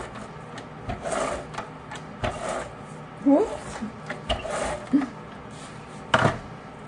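Handheld adhesive tape runner drawn in short rasping strokes along the edges of a cardstock mat, a stroke every second or so. Near the end comes a single sharp click, the loudest sound.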